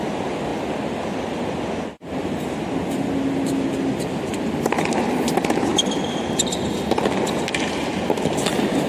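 Stadium crowd murmuring as a steady hubbub. After a brief cut, tennis ball impacts start about halfway through: sharp irregular hits of ball bounces and racket strokes on a hard court.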